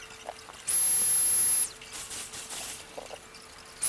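Short bursts of hissing air with a steady high whistle from a paint spray gun as its trigger is pulled, each lasting about a second: one about a second in, another starting near the end. A faint steady hum runs underneath.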